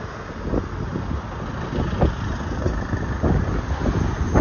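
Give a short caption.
A car driving along a town street, its road and engine noise heard under uneven wind buffeting on the microphone.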